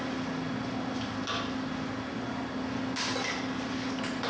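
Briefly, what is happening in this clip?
Irregular clicks, taps and rustles of an e-bike conversion kit's handlebar part and its wires being handled and fitted onto a bicycle handlebar.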